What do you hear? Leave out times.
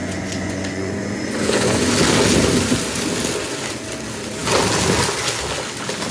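Shark vacuum running with a steady motor whine as it sucks up confetti and sequins from a shag rug and carpet, the pieces rattling and clicking up through the head into the clear bin.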